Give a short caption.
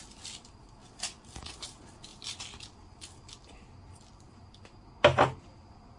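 Kitchen handling noises.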